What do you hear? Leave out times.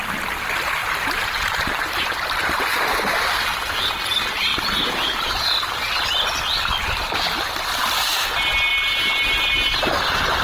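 Many fish churning and splashing at the surface of a crowded fish tank: a steady wash of disturbed water with several louder surges of splashing.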